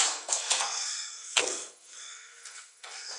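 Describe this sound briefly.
Handling noise from a handheld camera.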